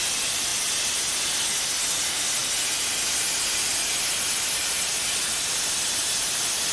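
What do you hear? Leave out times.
A 300 A Huarong plasma arc on a CNC table cutter cutting through steel plate, a loud steady hiss that holds evenly throughout.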